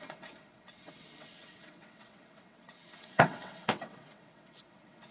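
Two sharp knocks about half a second apart, the first the louder, followed by a fainter click about a second later.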